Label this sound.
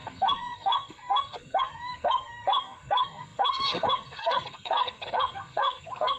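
waterhen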